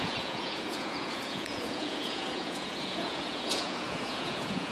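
Steady background noise of a railway station, with a few sharp clicks; pigeons start cooing faintly near the end.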